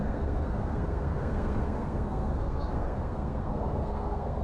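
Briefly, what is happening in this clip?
Steady low rumbling background noise with several faint, short high chirps scattered through it.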